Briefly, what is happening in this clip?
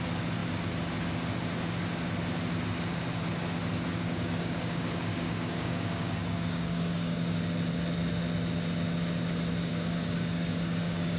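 Industrial air compressor running with a steady loud hum and hiss.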